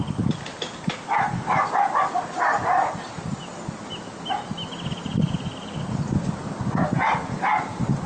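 A dog barking: a quick run of short barks about a second in and a few more near the end, with a high, fast-pulsing trill in between.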